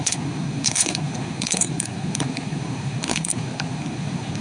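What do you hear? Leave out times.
Plastic Lego bricks and plates clicking as they are handled and pressed together on a baseplate. The clicks are sharp and irregular, with a few short bursts of rattling clatter, over a faint steady hum.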